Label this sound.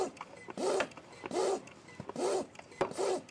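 hand pump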